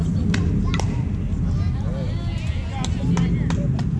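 A softball bat hits a pitched softball with a sharp crack about a second in, followed by a few lighter knocks and the shouts of players and spectators.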